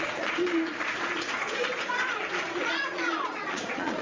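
Many children's voices chattering at once in a hall, overlapping with no clear words.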